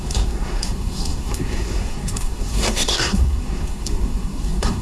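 Sticky chalk paste being pressed and tamped into a mould by hand: faint squishing and handling noise with a few sharp little clicks and a short scraping rustle about three seconds in.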